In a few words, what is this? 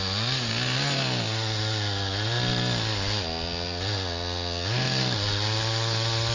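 chainsaw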